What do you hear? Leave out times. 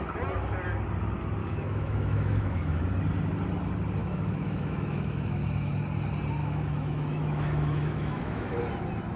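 Engines of several school buses racing around a speedway track, a steady drone that swells and fades as the buses pass. Crowd voices are mixed in.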